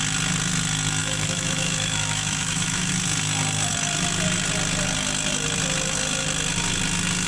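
Impact wrench hammering steadily on a front-hub axle nut, with a brief dip near the end.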